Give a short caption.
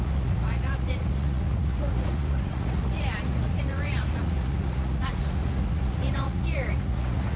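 Mercury outboard motor on an inflatable dinghy running at a steady speed, with wind on the microphone.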